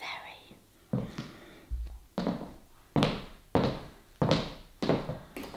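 High-heeled shoes clicking on a hard tiled floor: about seven steps, a little over one a second, each with a short room echo, with a deeper thud about two seconds in.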